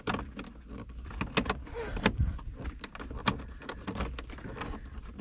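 Hand screwdriver driving a coarse-thread, self-tapper-like screw into the plastic dash bezel, giving a string of sharp, irregular clicks and creaks as the screw turns and the tool shifts in the hand.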